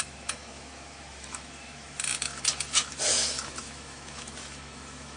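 Metal clicks and rattles from hand work on a motorcycle's chrome muffler and mounting, with a few clicks at the start and a cluster of clicks and short scrapes one and a half to three seconds in, over a steady low hum.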